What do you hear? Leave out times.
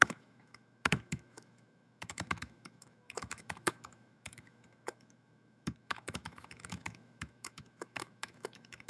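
Typing on a computer keyboard in irregular bursts of key clicks with short pauses, as a PowerShell command is entered.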